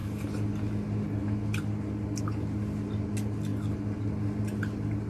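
Watermelon being bitten and chewed, with scattered small wet clicks and smacks of eating over a steady low hum.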